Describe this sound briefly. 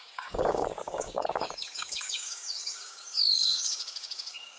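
Wild birds chirping and singing throughout.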